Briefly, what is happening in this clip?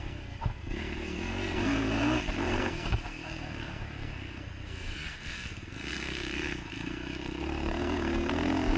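Off-road dirt bike engine running hard under a rider, the revs rising and falling with the throttle, with frequent sharp knocks and rattles from the bike bouncing over a rough trail.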